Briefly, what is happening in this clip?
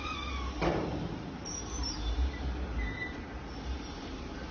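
Overhead hook conveyor of a paint line running with hanging gate valves.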